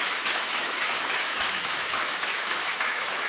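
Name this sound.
applause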